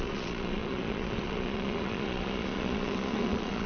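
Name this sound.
truck engine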